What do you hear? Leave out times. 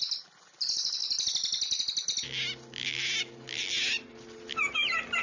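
Small songbirds singing.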